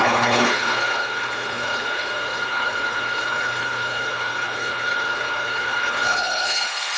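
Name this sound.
table saw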